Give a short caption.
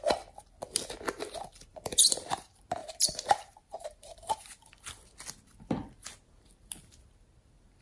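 Blue glitter slime squelching and crackling with many small irregular pops and clicks as it is squeezed out of a plastic bottle into clear slime and worked by hand.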